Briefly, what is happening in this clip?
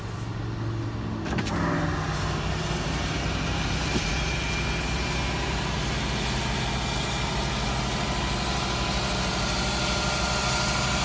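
Steady rumble of a Norfolk Southern freight train of tank cars and hoppers rolling past, mixed with vehicles going by on the road, heard from inside a parked car.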